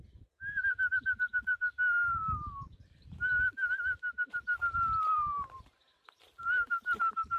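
Three long whistled calls, each a quick warble that then slides down in pitch: a pigeon fancier whistling to call returning racing pigeons down into the loft.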